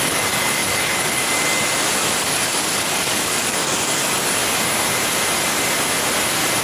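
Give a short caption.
Garrett GTCP85 aircraft auxiliary power unit, a small gas turbine, running at steady speed: a loud even rushing noise with steady high whistling tones.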